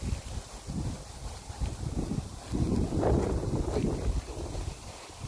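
Breeze buffeting the microphone: a low, uneven rumble that comes in gusts, strongest about halfway through.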